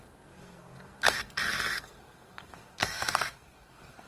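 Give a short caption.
Handling noises from working on a laptop on a bench.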